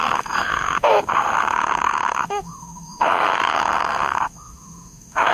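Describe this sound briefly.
Kingfisher nestlings calling.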